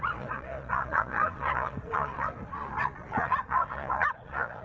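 Several American pit bull terriers barking at once, many short calls overlapping, several a second.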